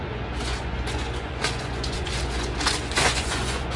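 Several short rustles of clothes being handled, over a steady low hum.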